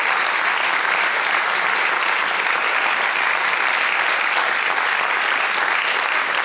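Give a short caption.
Audience applauding: dense, steady clapping that breaks out all at once and holds level.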